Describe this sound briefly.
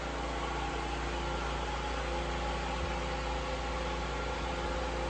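Steady hum of a bathroom ceiling exhaust fan running.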